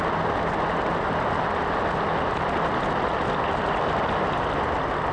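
A vehicle driving steadily along a dirt road, with continuous tyre-on-dirt and engine noise and no sharp changes.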